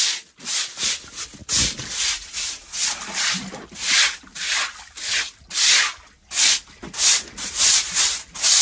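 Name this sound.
broom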